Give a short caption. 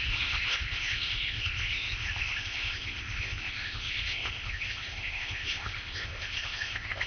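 A steady chorus of bird calls, thick and continuous, over a low wind rumble on the microphone, with a few sharp clicks.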